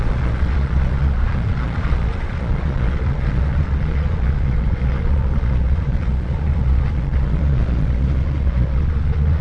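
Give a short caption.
Steady rushing rumble of wind buffeting a helmet-mounted GoPro's microphone, mixed with the hiss and scrape of skis running over snow.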